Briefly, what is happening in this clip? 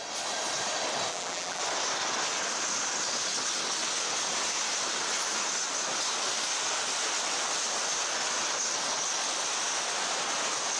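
Ethanol tank cars of a freight train rolling slowly past at close range.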